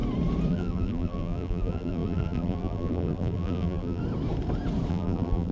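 Wind on the microphone and sea noise around a small open boat, a steady low rumble, with a faint wavering high whine over it.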